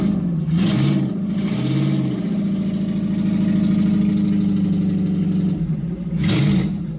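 Car engine running and being revved, its pitch rising and falling a few times, with brief rushing noises about half a second in and near the end.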